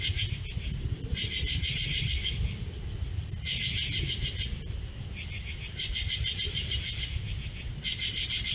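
Night-calling insects chirping in rapidly pulsed bursts, each about a second long, five times at roughly two-second intervals.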